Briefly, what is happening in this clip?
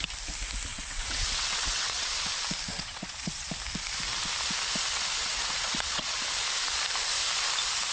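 Pork head meat frying in hot oil in a pan, sizzling with many small crackles.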